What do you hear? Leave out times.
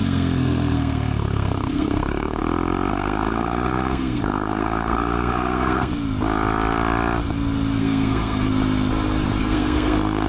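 Kawasaki KLX230SM's single-cylinder engine running on the move.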